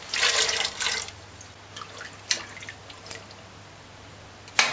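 Diced food sliding off a bowl and splashing into water in an aluminium pressure cooker pot for about a second, followed by a few light clicks. Near the end, several sharp clatters of a spoon against the pot.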